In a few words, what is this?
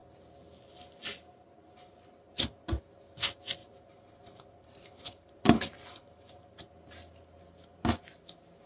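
slime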